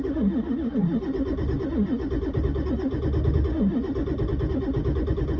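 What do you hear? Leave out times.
Starter cranking a 1997 Ford F-250's 7.3 Powerstroke V8 turbo-diesel.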